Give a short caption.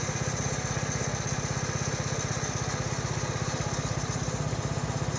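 Small petrol engine of a milking machine running steadily, driving its vacuum pump.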